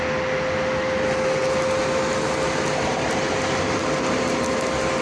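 ZaBot pizza vending machine running: a steady machine hum with one constant mid-pitched tone, like its fans and oven working.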